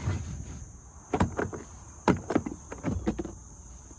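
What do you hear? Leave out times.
Steady high-pitched insect chorus.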